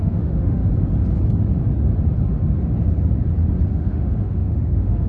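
Airbus A350-900 landing rollout heard from inside the cabin: a loud, steady low rumble of the airliner racing down the runway.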